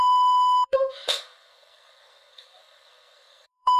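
Colour-bars 1 kHz test tone: a steady beep lasting under a second, then a short burst of noise and a faint steady hiss, and the same beep again near the end.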